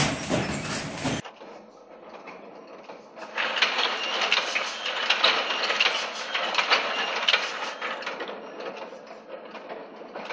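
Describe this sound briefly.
A mechanical automatic paper plate making machine running: a dense, rapid mechanical clatter from its press and paper feed.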